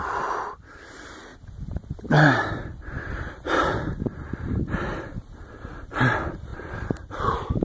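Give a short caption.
Heavy, labored breathing of a man climbing a steep mountain slope.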